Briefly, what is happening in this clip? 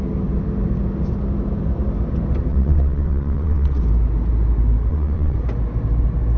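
Car driving, heard from inside the cabin: a steady low rumble of engine and road noise, with a few faint ticks.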